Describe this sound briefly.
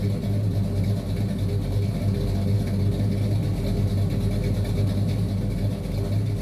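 Small-block Chevy V8 with an XR276HR hydraulic roller cam, heard through dual Flowmaster 40 series mufflers at the tailpipe: idling.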